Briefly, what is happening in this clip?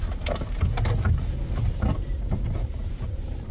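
An aftermarket touchscreen car stereo being pushed and worked into its dash opening: irregular plastic clicks, scrapes and knocks as the unit and its bunched wiring are handled.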